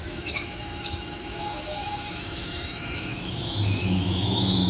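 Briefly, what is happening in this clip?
Tram and street noise with a low rumble.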